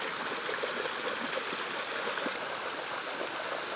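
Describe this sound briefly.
Shallow water rushing and churning over stones, a steady unbroken wash of foamy water.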